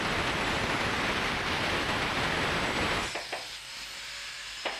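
A loud, steady rushing hiss that cuts off about three seconds in. Near the end, a stiff-bristled scrub brush starts making quick scrubbing strokes on a tiled floor, about five a second.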